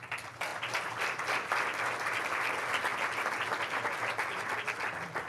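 Audience applauding: a steady patter of many hands that swells within the first half second and dies away near the end.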